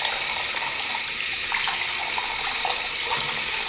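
Tap water running into a sink, splashing over a camping cook pot being rinsed under the stream. The sound cuts off suddenly near the end.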